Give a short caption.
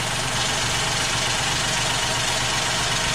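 Mitsubishi Colt 1.1i's three-cylinder engine idling steadily, heard from under the car at the exhaust pipe. The newly clamped center pipe joints are sealed, with no audible exhaust leak.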